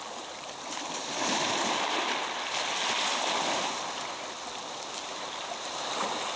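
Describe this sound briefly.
Small sea waves breaking on a pebble beach, the foam washing over the stones and drawing back.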